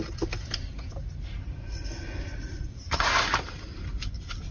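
Hands handling a diamond painting canvas under its plastic cover sheet while measuring it: quiet rubbing and small clicks, with a brief louder rustle about three seconds in.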